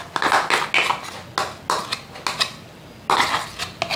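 A metal spoon scraping and knocking against a small bowl as egg yolk is scraped out of it: a string of short, irregular clicks and scrapes.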